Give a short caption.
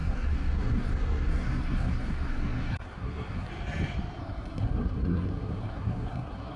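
Road vehicle engines running.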